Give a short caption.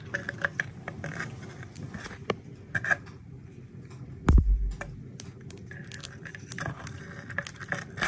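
Handling of a metal hinge bracelet: scattered small clicks and light scrapes as its hinge is opened and it is put on.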